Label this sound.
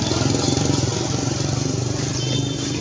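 engine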